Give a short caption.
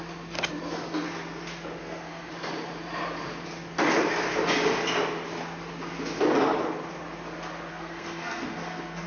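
A red plastic toy wheelbarrow scraping, rattling and knocking on a hard floor as a small child pushes it and tips it up, in a series of irregular bursts with a steady low hum underneath.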